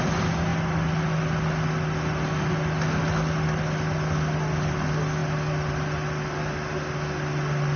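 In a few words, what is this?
bus engine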